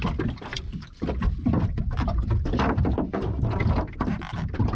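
Small waves slapping against a boat's hull, with wind rumbling on the microphone and many irregular small knocks.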